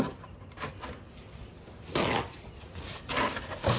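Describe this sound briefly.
Coarse 80-grit sandpaper rubbing over a plastic milk jug in uneven scratchy strokes, scuffing the surface so acrylic paint will grip.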